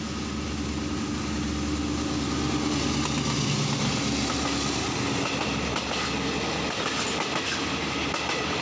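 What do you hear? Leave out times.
Alsthom AD24C diesel-electric locomotive hauling a passenger train past, its diesel engine drone growing louder as it approaches.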